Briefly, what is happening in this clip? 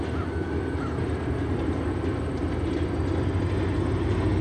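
Diesel freight train led by an EMD SD40-2 approaching, its locomotive engines running steadily and growing gradually louder as it nears.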